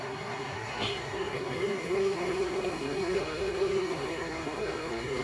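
Ultra-low-temperature LCD freezer machine running as its cooling plate is pulled down toward −164 °C: a steady noise of refrigeration machinery with a strong, even hum. A short click comes about a second in, after which it runs slightly louder.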